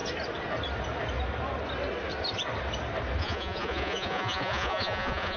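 Live arena sound of an NBA game: a basketball being dribbled on the hardwood court under a steady crowd din, with many short sharp squeaks and clicks scattered throughout.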